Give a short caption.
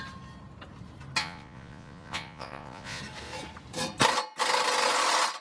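Scattered clicks and knocks of a socket and extension against the exhaust.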